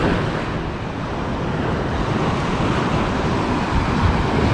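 Small waves breaking and washing up the sand in a steady rush, with wind on the microphone.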